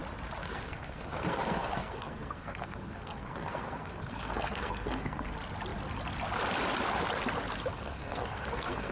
rijeka, preluka, sea, waves, rocks
Opatija, Croatia